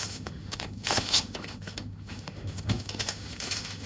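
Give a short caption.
Foil wrapper of a Pokémon Shining Fates booster pack being torn open and crinkled: scattered crackles.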